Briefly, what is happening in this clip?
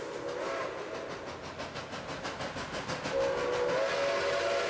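Nickel Plate Road 765, a 2-8-4 Berkshire steam locomotive, blowing its chime whistle several notes at once in a series of blasts.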